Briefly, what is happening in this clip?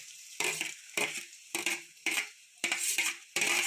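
Metal spoon scraping and clinking against a steel plate, pushing boiled potato pieces off it into a pan.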